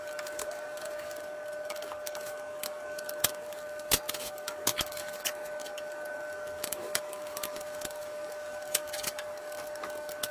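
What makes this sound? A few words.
power tool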